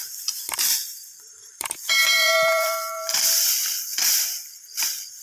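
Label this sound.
machete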